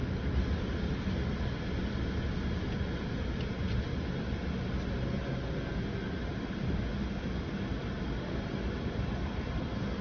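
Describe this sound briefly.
Road and engine noise inside a moving car's cabin, a steady rumble that eases slightly as the car slows toward a rail crossing.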